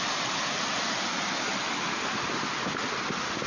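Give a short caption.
Highway traffic hissing by.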